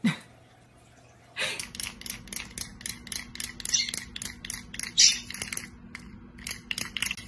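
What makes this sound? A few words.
wind-up toy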